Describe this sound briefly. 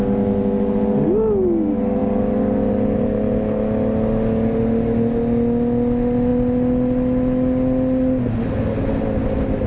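Motorcycle engine running at a steady cruising speed under wind rush.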